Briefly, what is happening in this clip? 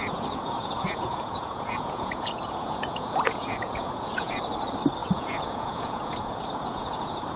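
A MyCanoe Duo folding canoe being paddled on calm water: paddle strokes dipping and sloshing, with drips and small knocks against the hull. A steady high-pitched hum runs underneath.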